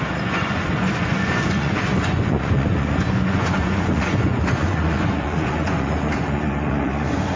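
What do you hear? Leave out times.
Pakistan Railways passenger coaches of the Jaffar Express rolling past, their wheels clicking steadily over the rail joints over a constant rumble.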